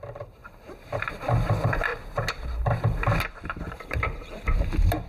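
Metal hand tools clinking and knocking irregularly as a spark plug socket and its extensions are handled and changed, with low rustling between the clicks.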